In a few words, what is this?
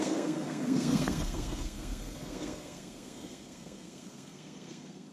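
wind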